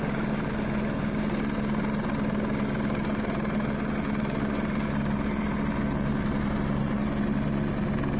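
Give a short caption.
Airbus H125 (Écureuil) single-turbine helicopter hovering close by, a loud steady rotor and turbine sound.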